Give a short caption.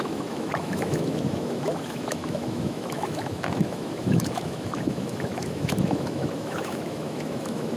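Kayak paddling on calm water: the paddle dips and pulls, with irregular small splashes and drips and water lapping at the hull.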